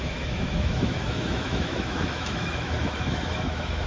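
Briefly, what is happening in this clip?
Land Rover Discovery 3 driving on a loose gravel and marble-rubble track, heard from inside the cabin.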